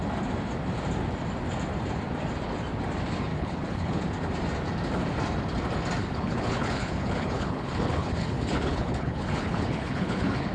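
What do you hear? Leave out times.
Empty coal train's hopper cars rolling past, the wheels clicking repeatedly on the rails.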